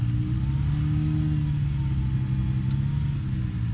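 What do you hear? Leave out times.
Jeep Wrangler engine running, rising and falling in revs as it crawls up and out of a rutted washout, over faint voices.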